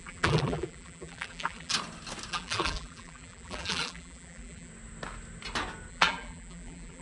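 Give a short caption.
Irregular light clicks and knocks, a dozen or so scattered over a faint steady hum.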